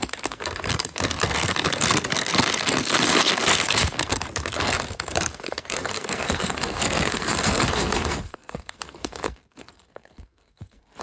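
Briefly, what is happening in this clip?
Plastic potato-chip bag crinkling as it is handled and turned over.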